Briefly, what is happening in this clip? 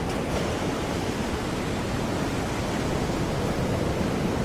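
Storm at sea.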